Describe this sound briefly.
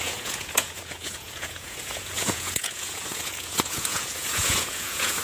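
Footsteps and bodies pushing through dense undergrowth, with leaves and twigs crackling and rustling constantly as someone hurries over rough, overgrown ground.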